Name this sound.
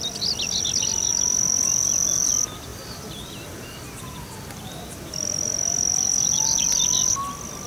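insect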